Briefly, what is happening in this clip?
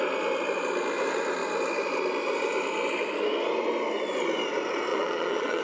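Motors of radio-controlled model construction machines running steadily.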